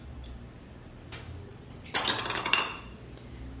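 A burst of rattling and scraping, about a second long, from kitchen utensils and containers being handled, about two seconds in. It is the loudest thing here. A faint click comes a little before it.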